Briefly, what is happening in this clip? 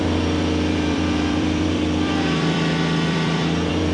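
Kubota BX23S subcompact tractor's small three-cylinder diesel running steadily under load while it drags a fallen tree trunk out of the pond.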